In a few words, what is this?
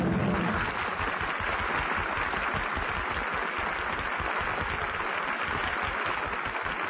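audience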